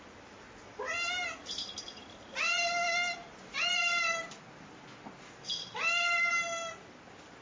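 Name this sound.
cat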